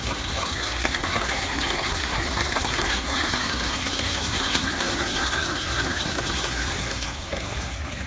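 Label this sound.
fountain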